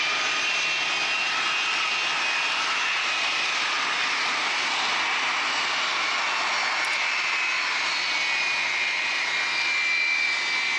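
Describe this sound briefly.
Jet engines of an Airbus A320-214, CFM56 turbofans, running loud and steady as the airliner lands and rolls out.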